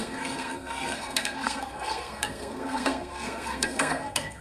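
Steel ladle stirring milk in an aluminium saucepan, a steady scraping swish with several light clinks of metal on metal.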